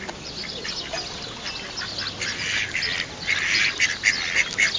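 Mallards calling, a quick series of short quacks that starts up about two seconds in and grows louder, about two or three a second: the ducks chattering among themselves.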